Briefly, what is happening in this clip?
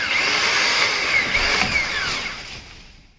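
Black and Decker 550W Alligator powered lopper, an electric chain-saw lopper, running as it cuts a tree branch.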